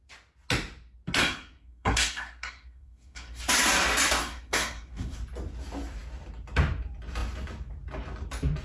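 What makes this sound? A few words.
circular saw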